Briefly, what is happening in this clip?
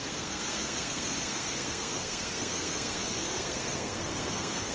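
A fast whitewater mountain river rushing over boulders: loud, steady and unbroken.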